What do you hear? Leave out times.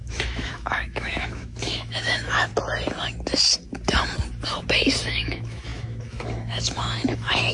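People whispering on and off, over a steady low hum.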